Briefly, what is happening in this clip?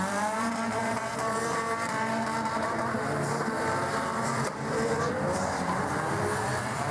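Engines of several small compact cars racing on a figure-8 track, many revving up and down over one another without a break.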